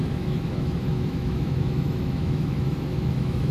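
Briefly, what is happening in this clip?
Airbus A320 passenger-cabin noise while taxiing.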